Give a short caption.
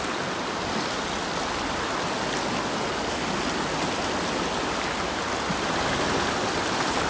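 Fast canal water rushing steadily as it pours out of the tunnel and churns through the concrete channel.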